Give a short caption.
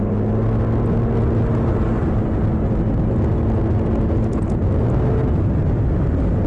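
Yamaha motorbike's engine running under way in city traffic, its note climbing and dropping several times as the throttle opens and closes, over steady road noise, with no wind noise.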